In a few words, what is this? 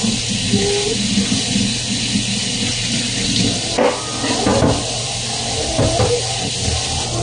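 water tap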